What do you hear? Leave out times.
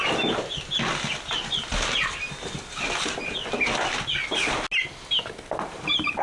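A flock of young chickens crowded in a plastic tote, cheeping and clucking with wings flapping, over scuffs and knocks of the tote being carried.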